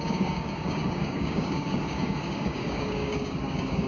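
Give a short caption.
Interior sound of a Mercedes-Benz O500 UA articulated bus under way: its OM457LA inline-six turbodiesel and ZF Ecomat automatic gearbox running, with road and cabin noise. The engine note is steady for the first two-thirds.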